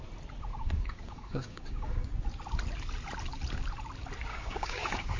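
Water sloshing and trickling as a bamboo polo fish trap is worked in shallow river water and lifted out, with a denser patter of splashing and dripping through its slats in the second half.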